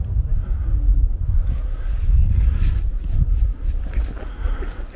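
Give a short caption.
Low, uneven rumble of wind on the microphone outdoors, with faint distant voices.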